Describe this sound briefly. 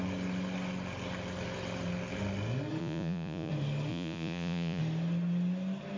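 Lamborghini Aventador's V12 engine revving in repeated blips over a low idle.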